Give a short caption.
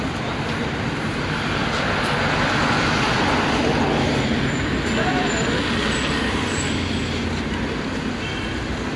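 Car engines running as cars creep past on a road, over a steady traffic hum, with indistinct voices of people nearby.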